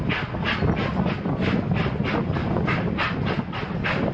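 Narrow-gauge steam locomotive chuffing steadily, about three to four exhaust beats a second, over the continuous low rumble of the open excursion car rolling along the track.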